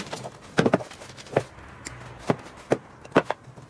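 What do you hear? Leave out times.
Bursts of rapid clattering and scattered sharp clicks from small metal hardware and tools being handled on a wooden workbench while small hinges are fitted to a wooden box.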